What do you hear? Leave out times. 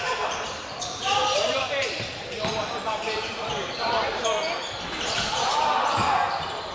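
A basketball bouncing on a hardwood gym floor during play, under a continuous din of spectators' and players' voices in a gymnasium.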